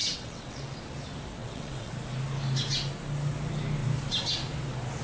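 Alexandrine parakeet preening its wet feathers, making four brief, faint high-pitched sounds: one near the start, one about two and a half seconds in and a quick pair about a second later. A low steady hum runs underneath.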